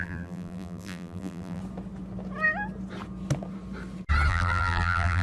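A house cat gives a short, rising meow about two and a half seconds in, with a few faint knocks around it. Near the end the sound cuts to a louder steady low rumble with faint geese calls.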